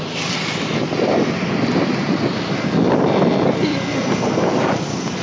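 Wind rushing over a phone microphone on a moving John Deere Gator utility vehicle, with the vehicle's running noise underneath. Several louder rough gusts come and go, the biggest about three seconds in.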